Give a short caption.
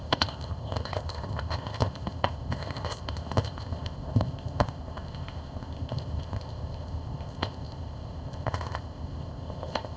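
Dwarf hamster gnawing on a piece of almond: many tiny, irregular crunching clicks as its teeth bite into the nut.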